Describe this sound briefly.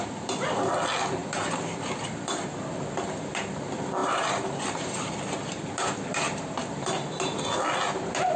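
A metal slotted spoon stirring a thick gravy in an aluminium kadai, scraping and clinking against the pan's sides and bottom in repeated irregular strokes.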